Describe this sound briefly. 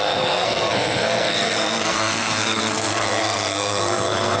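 Engines of small racing mopeds running at once.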